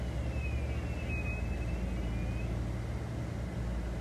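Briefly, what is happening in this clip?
Steady low rumble of a bus's engine and road noise heard from inside the cabin.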